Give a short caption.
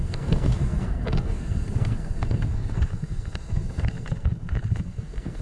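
Wind buffeting the microphone of a helmet-mounted camera as a full-suspension mountain bike speeds down a dirt trail, over the constant rattle and clatter of the bike and its tyres on the rough ground.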